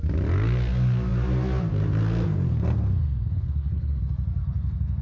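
ATV engine revving hard on a steep hill climb: its pitch rises within the first second, holds, then drops off around three seconds in, over a low, steady engine rumble.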